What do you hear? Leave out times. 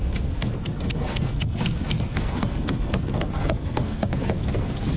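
Wind rumbling on the microphone at the bow of a moving boat, over a rapid, irregular patter of sharp clicks and slaps from water splashing against the hull.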